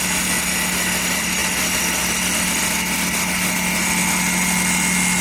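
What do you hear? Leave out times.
CNC wood-turning lathe cutting a spinning wooden blank, a steady machine hum under the hiss and rasp of the cutter shaving wood.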